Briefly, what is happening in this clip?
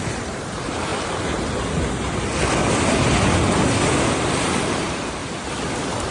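Sea surf breaking and washing up a sandy beach.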